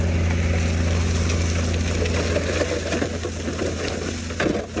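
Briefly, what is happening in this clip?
Heavy diesel earthmoving machinery running, a bulldozer and dump trucks working.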